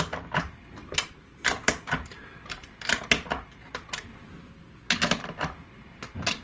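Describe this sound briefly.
Sharp metallic clicks and taps in two clusters with a short pause between, as a small wrench tightens the bushing nuts of new Guyker locking tuners on a Telecaster headstock.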